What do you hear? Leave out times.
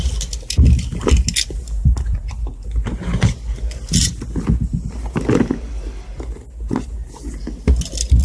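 A cardboard smartphone retail box being handled and opened by hand: scattered knocks, taps and scraping rustles of cardboard and paper.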